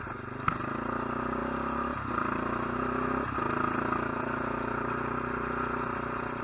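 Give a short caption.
Quad ATV engine running while riding over grass, with occasional knocks and rattles.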